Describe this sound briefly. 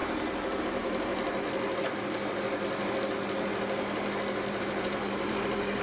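Stehle saw-spindle moulder switched on.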